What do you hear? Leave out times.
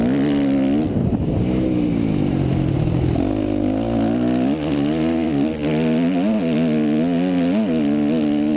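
Yamaha motocross bike's engine revving hard, its pitch climbing and dropping again and again as the throttle opens and shuts and the gears change around the track. It is picked up through a vented GoPro back, so the engine comes through rawer than through a sealed housing.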